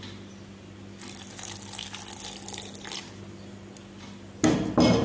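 A little water poured into a steel mixer jar of cooked rice, a thin uneven splashing for about two seconds, then two sharp knocks a moment apart near the end.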